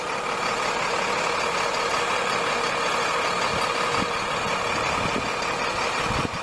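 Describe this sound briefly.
International MaxxForce 9.3-litre inline-six turbo diesel of a heavy digger derrick truck running at a steady idle.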